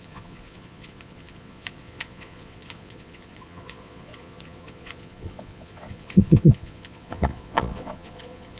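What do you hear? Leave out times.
Underwater sound picked up by a camera in its housing.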